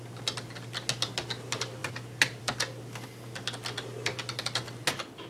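Keys of a Tandy Color Computer keyboard being typed in an irregular run of clicks, entering a BASIC command line.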